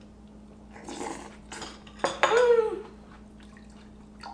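A spoon clinking and scraping against a ceramic bowl while someone eats. Just past the middle comes the loudest sound, a short tone that falls in pitch.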